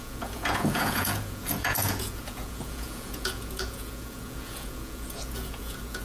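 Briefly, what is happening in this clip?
Light metallic clicks and clatter of soldering tools and a solder reel being handled at a workbench.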